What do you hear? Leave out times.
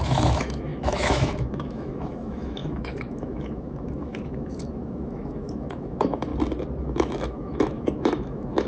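Crunching and scraping of starch in a clear plastic jar, an irregular run of short crackles and clicks, with long acrylic nails tapping and scratching on the plastic.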